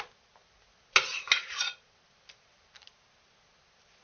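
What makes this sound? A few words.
spoon and crock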